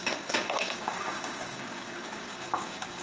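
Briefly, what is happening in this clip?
Pencil writing on a sheet of paper on a wooden tabletop.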